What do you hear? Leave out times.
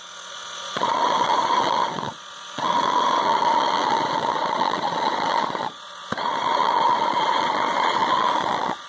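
Homemade waste-oil burner on its first lighting, with a temporary MIG-tip nozzle.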